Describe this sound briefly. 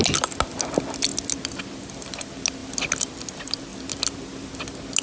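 Wet mouth sounds of a gummy candy being moved around an open mouth toward the throat: scattered small saliva clicks and tongue smacks.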